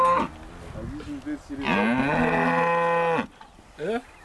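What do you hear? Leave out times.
Cattle mooing.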